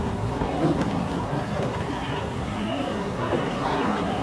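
Steady low outdoor background rumble with a few faint high chirps, and a short pitched call about four seconds in.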